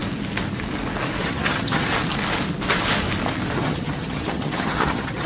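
Thin clear plastic bag crinkling irregularly as hands pull it open and draw the folded jeans out of it.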